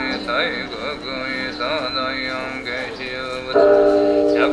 Osaka, Tennōji district, Shitennoji Temple area - chanting + bell
chanting in great unison with the shrine bell. voice recorded from a speaker outside of the building.
31 March 2013, ~12:00